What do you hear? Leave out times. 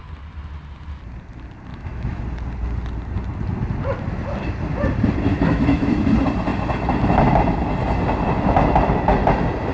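A train passing over a level crossing.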